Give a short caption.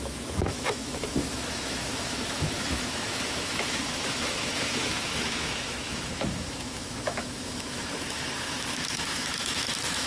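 Model train running on the layout's track: a steady rolling hiss with irregular sharp clicks and knocks.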